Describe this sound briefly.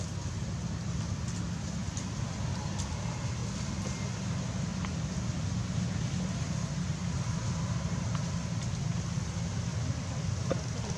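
Steady low rumbling background noise with a faint hiss and a few soft clicks.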